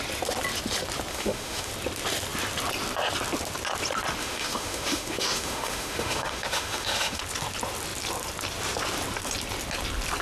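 Eating noises: chewing and lip-smacking, heard as a run of irregular short clicks and crackles.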